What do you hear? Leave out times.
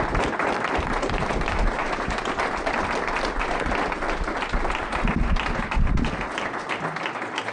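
Audience applauding.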